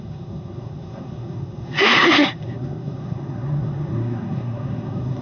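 A woman's single breathy sob, short and loud, about one and a half seconds in, over quiet room tone.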